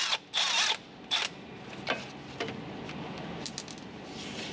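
Cordless electric ratchet running in short bursts as it backs out a crankshaft pulley bolt, two bursts in the first second and a brief one just after, then a few light clicks of tool handling.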